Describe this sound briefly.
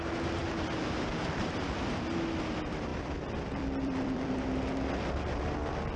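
Motorcycle engine at speed, its note rising and falling as it accelerates and shifts, under heavy wind noise on the microphone.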